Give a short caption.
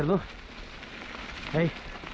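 Steady rushing hiss of a mountain bike rolling along a dirt track.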